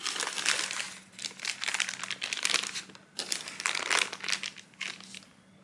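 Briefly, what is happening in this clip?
Baking paper crinkling and rustling in loud bursts as it is peeled away from the sides of a chocolate tart.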